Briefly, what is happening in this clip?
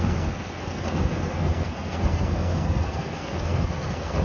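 Kubota DC-105X combine harvester running steadily.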